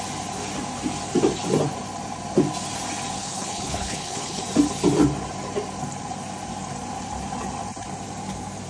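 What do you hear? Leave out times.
Front-loading washing machine drum turning a wet load of laundry: water sloshing and splashing in the drum over a steady machine hum.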